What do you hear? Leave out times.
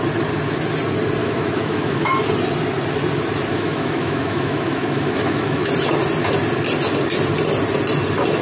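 Flat spatula scraping and knocking against a metal kadai as onions, ginger-garlic paste and slit green chillies are stir-fried, the masala being cooked down (kashano) for biryani.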